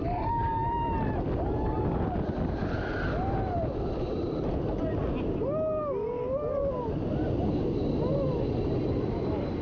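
Wind rushing over a camera mounted on a roller coaster train at speed, a steady heavy buffeting. Riders' shouts and screams rise and fall over it several times, with a cluster about five and a half seconds in.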